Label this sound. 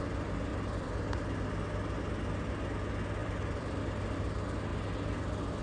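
background ambience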